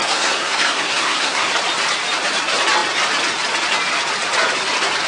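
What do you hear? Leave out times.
Birds chirping and cooing over a steady outdoor background hiss, with many short high chirps throughout.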